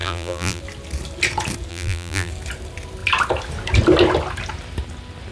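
Hands moving in bathwater: small splashes and drips, with a few louder splashes a little past the middle.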